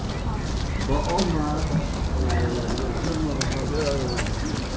Poznan, at Rusalka lake - lake beach from the other bank
the beach was crowded this day. plenty of people talking, playing games, kids running about, dogs barking. the intense voice of the crowd was to be heard on the other bank of the lake as well. highly reverberated, muted yet a interesting sound texture. conversations of strollers and hyped birds in the park behind me.